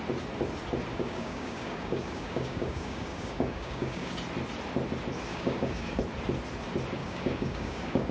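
Marker pen writing on a whiteboard: a string of short, irregular strokes and taps as a diagram and figures are drawn, over a steady low hum.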